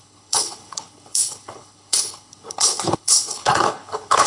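Lever-type WAGO splicing connectors snapping shut on wires, a run of sharp single clicks about every 0.7 s, followed near the end by softer rustling of wires being handled.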